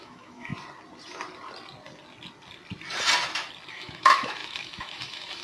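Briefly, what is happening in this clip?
A few sharp kitchen-utensil knocks and clatters.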